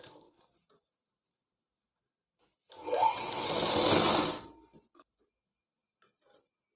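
Black straight-stitch sewing machine stitching in one burst of about two seconds, its whine rising in pitch as it gets up to speed. Just at the start, the last moment of an earlier run is heard.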